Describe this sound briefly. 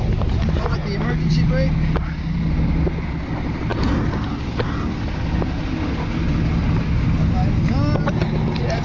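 Diesel semi-truck engine idling steadily, with a few light knocks over it.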